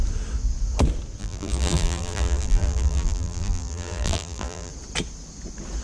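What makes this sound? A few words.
brush cutting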